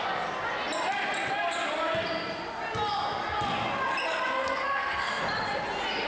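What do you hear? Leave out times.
A basketball being dribbled on a hardwood gym floor, with voices from the players and spectators echoing around the hall.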